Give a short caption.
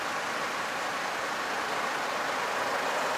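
Steady rain falling on wet asphalt.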